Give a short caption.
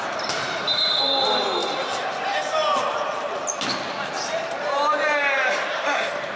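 Futsal match in an indoor hall: ball strikes and bounces on the court with players' shouts echoing.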